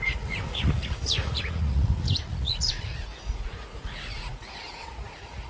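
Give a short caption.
A pack of African wild dogs twittering in high-pitched, bird-like chirps as they greet one another, the calls coming in several flurries over a low rumble.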